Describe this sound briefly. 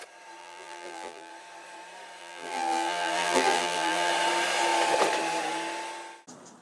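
Bobcat compact track loader's diesel engine running with a steady whine.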